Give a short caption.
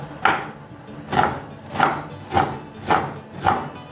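Kitchen knife cutting through a halved onion into a wooden cutting board while dicing it.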